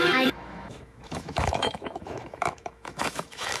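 A voice line cuts off about half a second in. Then comes handling noise: a sharp thump about one and a half seconds in, with scattered clicks and rustles around it.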